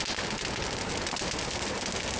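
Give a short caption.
Large bonfire of a brush pile of branches burning: dense, irregular crackling and popping of burning twigs over a steady hiss of flame.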